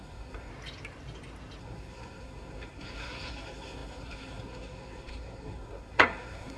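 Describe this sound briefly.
Sludgy water from a radiator being flushed, pouring out of a hose into a plastic bucket as it fills.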